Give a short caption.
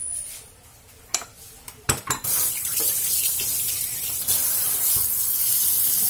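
A few clicks and knocks.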